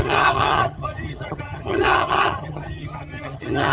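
A crowd of men shouting political slogans in unison. There are three loud group shouts about a second and a half apart, with quieter voices in between.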